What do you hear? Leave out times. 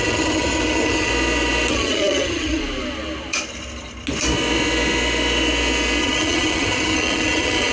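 Bench grinder motor switched on, coming straight up to speed and running with a steady whine.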